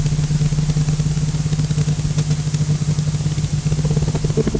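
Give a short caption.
Steady low hum with tape hiss from the noisy lead-in of a VHS tape being played back.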